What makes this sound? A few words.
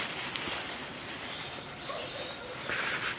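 bird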